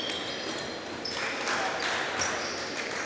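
Basketball being played on a hardwood court: rubber-soled sneakers squeaking in short, high chirps, the ball bouncing, and players' voices mixed in.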